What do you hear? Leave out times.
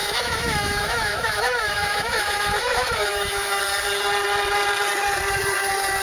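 Small radio-controlled jet boat's electric motor and jet pump whining at a high pitch, the pitch rising and dipping over and over as the throttle is worked.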